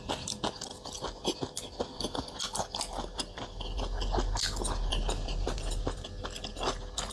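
A person chewing food close to the microphone, with many irregular wet mouth clicks and smacks.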